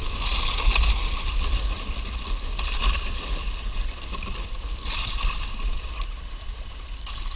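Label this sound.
kayak paddle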